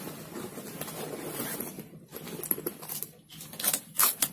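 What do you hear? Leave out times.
Rustling and crinkling of packaging, with scattered clicks and taps as the hard plastic drone and its accessories are handled.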